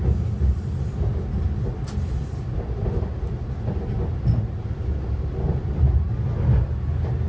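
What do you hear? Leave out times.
AT-400 diesel railcar running and rolling over the station's pointwork, heard from inside the car: a steady low engine and running rumble with occasional sharp wheel clicks over rail joints and switches.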